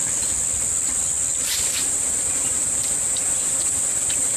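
Steady, high-pitched drone of insects, with two faint clicks a little over a second in.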